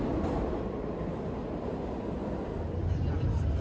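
New York City subway train running through the station: a steady rumble and rail noise. Voices come in near the end.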